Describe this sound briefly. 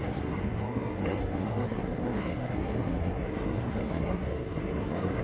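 Empty open-top steel freight wagons rolling past at close range: a loud, steady rumble of wheels on rail with rhythmic clacking over the rail joints.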